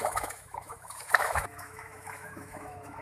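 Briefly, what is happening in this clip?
Water splashing and sloshing as fish thrash in a seine net being hauled in by hand.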